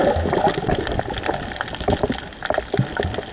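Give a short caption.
Muffled underwater sound of a snorkeler moving through water.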